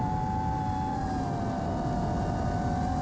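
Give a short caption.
FPV quadcopter's electric motors and propellers whining, heard from the drone's onboard camera, over a steady rush of air.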